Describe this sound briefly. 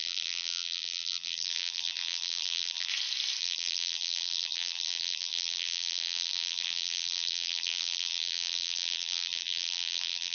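Chopped ginger, garlic and green chilli sizzling and crackling in hot oil in a steel kadhai.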